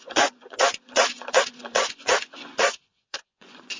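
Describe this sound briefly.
Cordless driver with a Torx T27 bit running out the already loosened bolts of the solenoid retaining bracket on a ZF 6HP26 automatic transmission's valve body.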